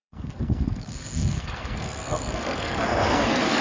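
Wind buffeting a phone microphone on a boat over open sea, with a rush of water and spray growing louder toward the end as a whale breaks the surface right beside the boat.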